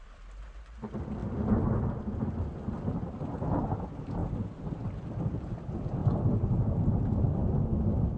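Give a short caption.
Thunder from a passing storm.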